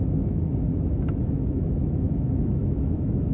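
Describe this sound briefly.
Steady cabin noise of an Airbus A321neo climbing out after takeoff: its Pratt & Whitney geared turbofan engines and the rush of air over the fuselage, heard from inside the cabin by a window over the wing. A low, even roar that holds level throughout.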